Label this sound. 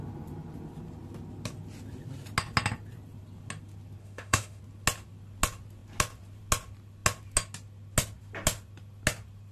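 blacksmith hammer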